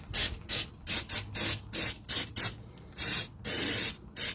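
Aerosol brake cleaner sprayed in a quick series of short hissing blasts, about a dozen, with one longer spray of about half a second near the end. It is being used to wash oil and dirt off a rear brake hub and backing plate.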